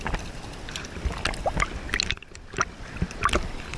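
Underwater sound picked up by a submerged camera: a muffled background broken by irregular sharp clicks and knocks from hands, gear and the mesh catch bag being handled, the loudest about three and a half seconds in.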